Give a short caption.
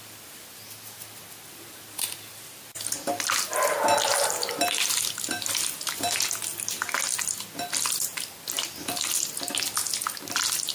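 Raw chicken pieces being mixed in a wet yogurt-and-spice marinade in a bowl.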